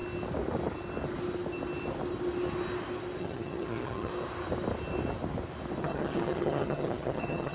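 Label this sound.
jet engine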